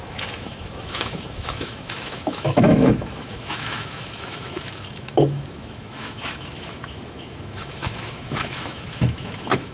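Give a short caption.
Footsteps in dry grass and leaves with scattered knocks and clunks as gear is handled in a canoe.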